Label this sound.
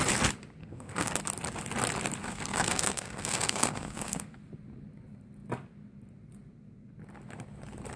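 plastic bag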